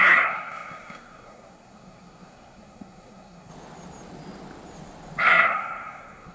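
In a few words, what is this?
animal call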